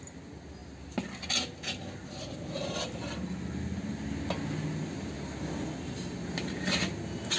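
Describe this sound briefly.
A metal spatula scrapes thick kalakand mixture around the inside of a large metal kadhai.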